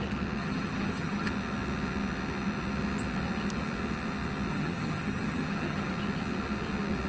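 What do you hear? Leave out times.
A 2.5-ton gas package unit running in heating with its burner firing: a steady, even drone of fan and burner noise with a low hum.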